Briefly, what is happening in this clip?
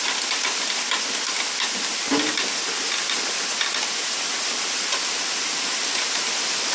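Irregular light metallic clicks and clinks of a wrench and bolts on steel brake-booster mounting brackets at a car's firewall, with a couple of duller knocks, over a steady hiss.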